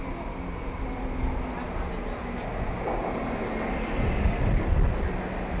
Minquan W. Rd. Station, Taipei City - waiting for the train
Minquan West Road Station, On the platform waiting for the train, Sony PCM D50 + Soundman OKM II
Zhongshan District, Taipei City, Taiwan, August 2013